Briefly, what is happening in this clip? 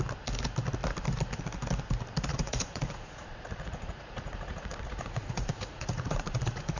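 Typing on a computer keyboard: irregular runs of keystrokes with short pauses between them.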